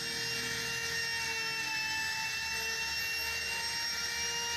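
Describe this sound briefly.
A handheld corded power tool's electric motor spins up to a high whine and runs steadily while working along a laminated board, its pitch sagging and recovering slightly under load.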